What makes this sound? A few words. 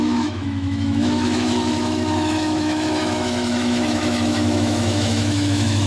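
steam locomotive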